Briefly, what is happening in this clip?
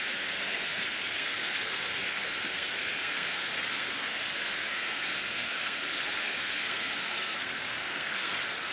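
Steady rain falling on trees and coconut palms, an even hiss that holds without a break.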